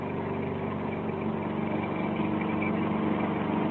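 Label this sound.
boat engine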